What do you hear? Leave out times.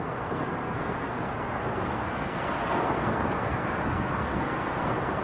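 Steady rumble of road traffic.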